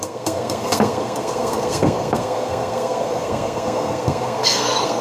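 Steady low hum with a few light clicks and knocks as a metal pitcher of frozen liquid is handled.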